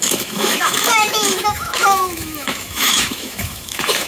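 A young child's high-pitched voice making short calls that rise and fall in pitch, without clear words, with a couple of sharp knocks and a brief hissing burst near the end.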